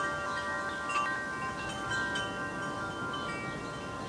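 Wind chimes ringing, several metal tones struck one after another and ringing on together, beginning suddenly, with faint bird chirps behind.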